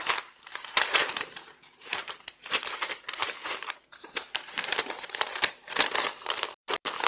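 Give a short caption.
Greaseproof butter paper crinkling and rustling in irregular bursts as bunches of fresh parsley and dill are laid on it and wrapped.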